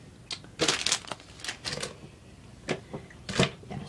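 Handling noise: a few short crinkling rustles and taps, clustered about a second in, with single ones later.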